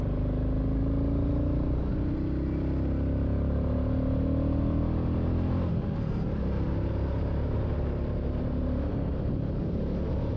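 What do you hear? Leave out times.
Royal Enfield Classic 350's single-cylinder engine running under way, its pitch rising and falling with the throttle.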